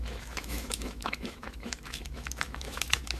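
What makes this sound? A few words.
candy wrapper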